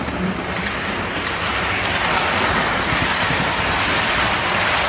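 Model HST train running past close by on the layout's track: a steady rushing noise of wheels on rail and the running motor, growing louder about two seconds in as the train comes alongside, then holding.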